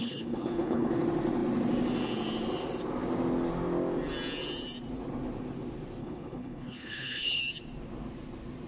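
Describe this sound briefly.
Electric nail drill running with a white sanding bit, filing down an acrylic nail for removal.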